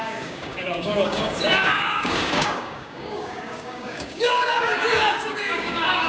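Sharp slams of pro wrestlers' bodies and strikes in the ring, several times, the loudest about four and a half seconds in, over shouting voices in a large hall.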